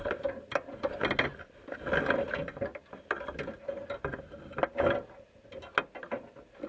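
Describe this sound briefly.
Crabs' shells and legs clicking, tapping and scraping against the camera housing and the wire mesh of a crab pot, heard underwater: irregular sharp clicks throughout over a steady hum.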